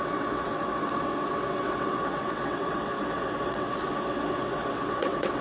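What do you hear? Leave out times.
Self-cooling ice cream maker running, its motor turning the paddle through thickening mocha ice cream with a steady hum.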